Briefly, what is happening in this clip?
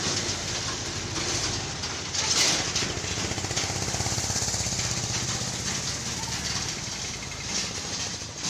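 A vehicle engine running steadily amid street noise.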